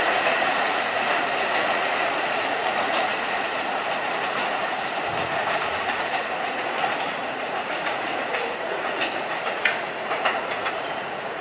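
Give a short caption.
R160 subway train with Siemens propulsion rolling away along the tracks, its wheels clicking over the rail joints. The steady running noise fades as it recedes.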